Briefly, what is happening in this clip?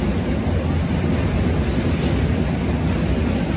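Steady rumble of a passenger train running at speed, heard from its open doorway, with a few faint clicks from the wheels over the track.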